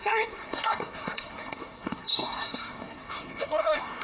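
Field hockey players shouting short calls on the pitch, with sticks clacking against the ball. A loud, sharp hit comes about halfway through.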